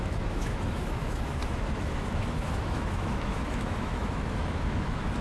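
Steady traffic on a busy city street: an even rumble of passing cars with a heavy low hum that never drops away.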